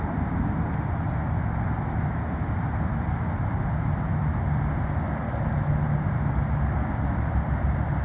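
Steady low outdoor rumble, with a low hum that grows stronger about halfway through.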